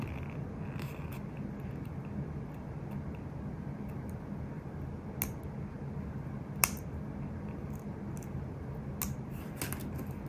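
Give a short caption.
Sparse small clicks and taps of metal tweezers picking a tiny sticker off a paper sticker sheet and setting it on a fingernail, with a brief paper rustle early on, over a steady low hum.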